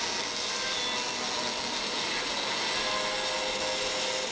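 An electric arc torch working on a car's exhaust pipe under a lift during a mid-muffler (resonator) delete, making a steady, unbroken noise.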